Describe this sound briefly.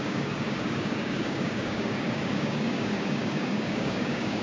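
Steady mechanical drone with a hiss over it, even and unbroken throughout, the kind of constant machinery noise heard beside a standing electric train.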